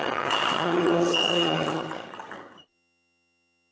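Table tennis ball clicking off bats and tables in a rally, a quick series of sharp ticks with voices in the background. The sound fades out a little under three seconds in, then goes silent.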